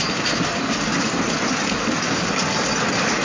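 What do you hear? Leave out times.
Narrow-gauge steam locomotive hauling open passenger cars, approaching and growing steadily louder, with a run of sharp clicks and knocks from the wheels and running gear on the track.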